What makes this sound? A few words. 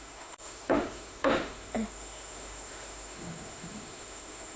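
wood striking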